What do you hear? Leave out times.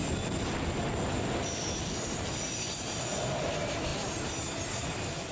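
Freight train of autorack cars rolling past close by: a steady, loud rumble and rattle of steel wheels on rail. Thin, high wheel-squeal tones come and go over it.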